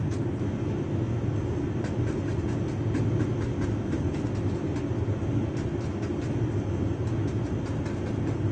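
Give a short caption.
An oil-paint brush tapping and stroking on a stretched canvas, a run of many quick, light ticks, over a steady low room hum.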